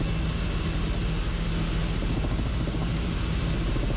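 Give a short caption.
Helicopter in flight: a steady, loud drone of rotor and engine with a faint high whine, unchanging throughout.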